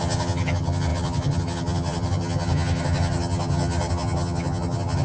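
Mondo Llama colored pencil scratching steadily as it shades on coloring book paper.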